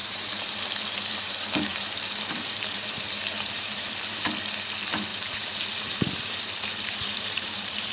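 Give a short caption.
Whole peeled potatoes sizzling in a pan of spiced masala gravy.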